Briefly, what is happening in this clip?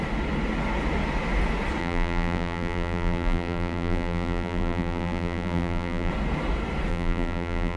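JR Hokkaido KiHa 201 series diesel railcar running steadily at speed, heard from inside the car: engine rumble and wheels on the rails, with a steady high whine over them.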